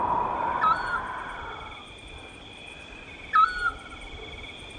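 Eurasian scops owl giving its short whistled single note twice, about three seconds apart, over a steady trilling of crickets. A wavering tone fades out in the first two seconds.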